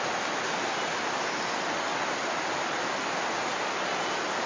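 Fast river water rushing over rocks and riffles: a steady, even rushing noise.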